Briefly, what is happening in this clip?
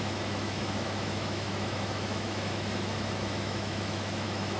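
Steady machine hum of running air-monitoring equipment around a NOx analyzer.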